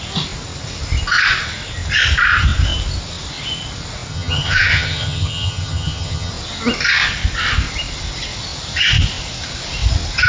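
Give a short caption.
Long-tailed macaques calling from the undergrowth.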